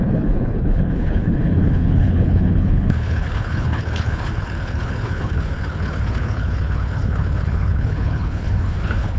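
Vehicle engine running steadily, a low hum. About two and a half seconds in it changes abruptly and goes on a little quieter.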